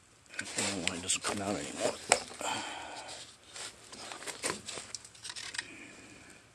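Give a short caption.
Liquid Wrench penetrating oil aerosol can spraying through its straw nozzle.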